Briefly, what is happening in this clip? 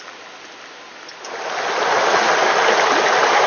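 Shallow, rocky mountain creek flowing over stones in a steady rush of water.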